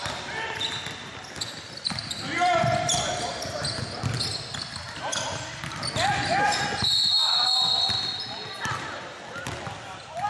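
Pickup basketball game sounds in a large gym: the ball bouncing, feet on the hardwood and players shouting short calls to each other. About six and a half seconds in, a steady high whistle sounds for over a second, typical of a referee stopping play.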